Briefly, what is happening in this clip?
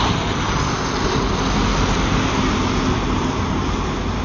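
Single-deck buses running and manoeuvring slowly at a bus terminus, over steady traffic noise.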